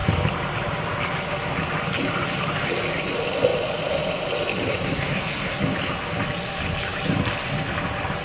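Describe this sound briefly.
Tap water running in a steady stream from a mixer tap into a ceramic bathroom sink and down the drain, its splash changing as a kitten paws at the stream.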